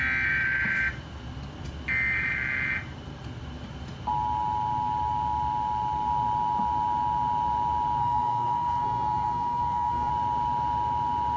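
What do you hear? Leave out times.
Emergency Alert System tones from a TV speaker during a Required Monthly Test.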